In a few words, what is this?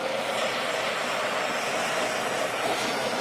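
propane torch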